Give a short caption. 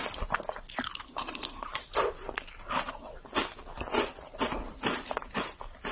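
Close-miked biting and chewing of a cookie sandwich with a marshmallow filling, in a steady run of repeated chews.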